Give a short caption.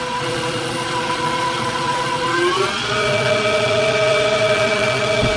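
Precision Matthews PM-728V-T milling machine's spindle drive running with nothing in the spindle during break-in.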